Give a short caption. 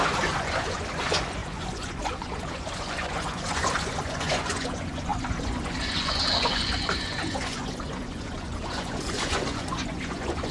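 Seawater lapping and trickling among concrete tetrapods.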